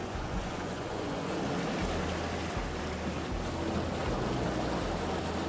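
Wind and water noise aboard a sailing yacht under sail in a fresh breeze of about 20 knots: a steady rush of wind and of water along the hull, with uneven low buffeting of wind on the microphone.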